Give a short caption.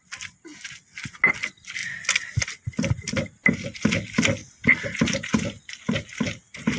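Cooked fish flesh being squeezed and kneaded by hand in a stone mortar.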